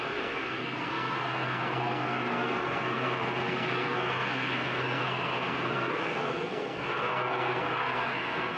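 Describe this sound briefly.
Royal Navy Westland Sea King rescue helicopter's rotor and twin turboshaft engines running as it lifts off and flies away low.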